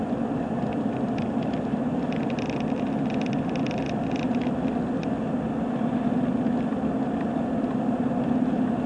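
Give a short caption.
Steady hum of a car driving at road speed.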